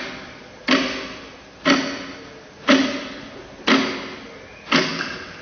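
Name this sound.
clock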